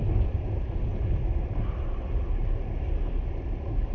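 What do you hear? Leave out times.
Passenger train running at speed, heard from inside the carriage: a steady low rumble of the wheels on the track.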